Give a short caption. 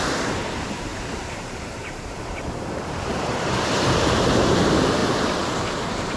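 Small Gulf surf waves breaking and washing up the sand.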